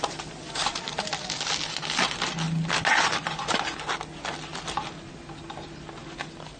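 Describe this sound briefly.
Crisp fried aloo kachori being cut and broken open with a steel utensil on a steel plate: scattered crackles and rustles of the crust.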